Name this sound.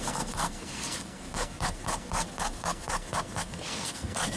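pen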